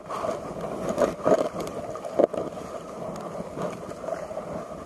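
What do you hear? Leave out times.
Paddling a plastic sit-on-top kayak: water splashing and sloshing with the paddle strokes, with frequent sharp knocks and clatter.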